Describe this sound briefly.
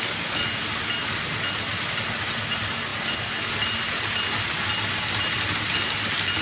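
Several model trains running on the layout's track: a steady rattling hiss of small metal wheels on the rails, with a faint high-pitched whine.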